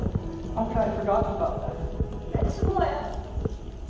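Actors speaking short lines of dialogue, with a scatter of dull knocks and taps, several close together in the second half.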